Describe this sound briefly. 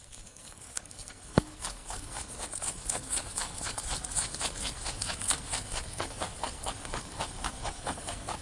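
Rabbit chewing vegetables.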